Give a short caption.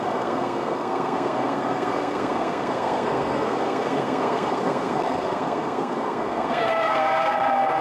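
Car engine heard from inside the cabin during a track lap, its note rising and falling with the throttle.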